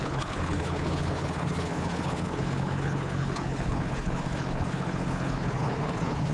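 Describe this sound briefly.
Yanmar FX175 compact diesel tractor running while tilling with its rotary tiller.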